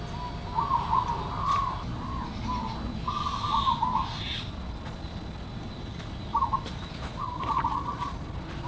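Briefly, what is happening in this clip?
A bird calling in short warbling phrases, about a dozen with gaps between them, over a steady low outdoor rumble.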